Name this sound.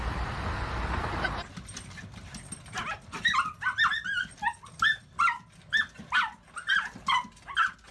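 dog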